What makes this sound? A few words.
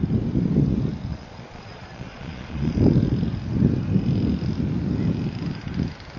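wind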